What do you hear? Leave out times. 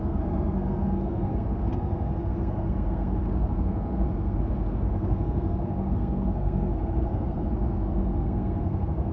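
Steady road rumble and engine hum of a car cruising at highway speed on the interstate, heard from inside the cabin.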